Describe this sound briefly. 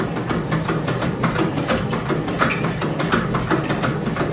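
Elliptical cross trainer being pedalled: a steady low hum from the running flywheel with many clicks and knocks from the moving pedal arms and linkage.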